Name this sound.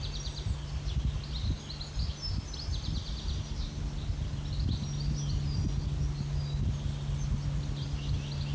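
songbird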